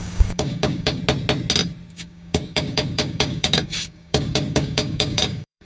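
A blacksmith's hammer striking a steel bar on an anvil in quick runs of blows, about four or five a second, with short pauses between runs, while the bottle-opener handle is squared up. The sound cuts off abruptly near the end.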